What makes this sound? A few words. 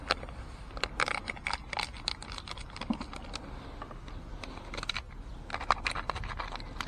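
plastic packet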